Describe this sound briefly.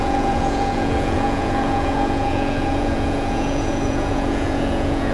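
Steady hum of a C151 metro train's equipment inside the carriage, standing at a platform.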